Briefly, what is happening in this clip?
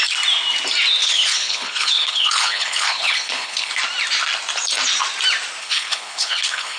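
Birds chirping throughout, over frequent small clicks and smacks of eating by hand: fingers mixing rice on steel plates and chewing.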